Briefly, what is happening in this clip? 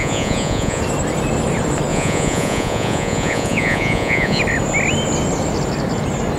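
Countryside ambience: birds singing in short scattered chirps over a thin, steady high trill and a low background rumble.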